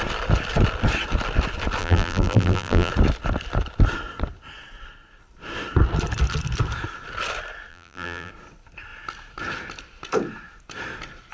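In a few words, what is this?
gear rattle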